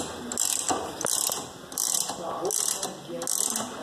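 Rivetec HL-1 ratchet rivet-nut tool being worked to set a threaded rivet nut: the ratchet handle swings back and forth, giving a short burst of pawl clicks about every two-thirds of a second, six times.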